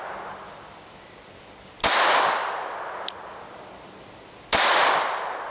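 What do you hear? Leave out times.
Armi Galesi .32 ACP blowback pocket pistol firing Prvi Partizan 71-grain FMJ rounds.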